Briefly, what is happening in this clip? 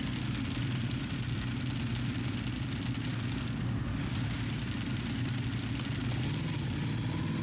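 Several Ducati motorcycles' V-twin engines idling together in a steady low rumble.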